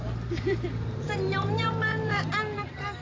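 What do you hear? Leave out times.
Engine of an open-sided tour bus running with a steady low hum.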